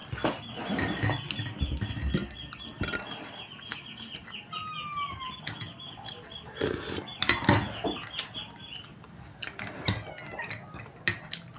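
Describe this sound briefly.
Close-up eating sounds: chewing and mouth clicks as a cupcake is eaten, with a few louder rustles as its paper liner is peeled.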